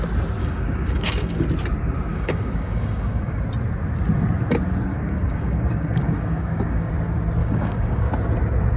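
Steady low outdoor rumble with a faint hum, broken by a few sharp clicks about a second, two and a half and nearly four and a half seconds in.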